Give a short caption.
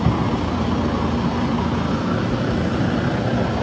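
Heavy diesel tow truck's engine running steadily.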